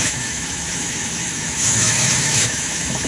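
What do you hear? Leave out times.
Sawmill band saw running steadily, its blade cutting through short logs fed by hand.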